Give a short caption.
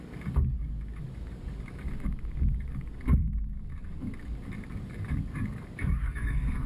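Jeep engine running at low speed on a dirt trail, heard through a hood-mounted camera's microphone.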